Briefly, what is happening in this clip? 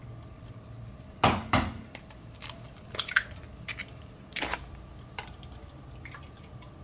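Kitchen prep sounds: a plastic egg carton clicking open, eggs knocked on a stainless steel bowl, a short pour of milk.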